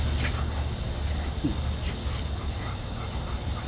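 Crickets chirping steadily in a thin, high-pitched night chorus over a low steady hum.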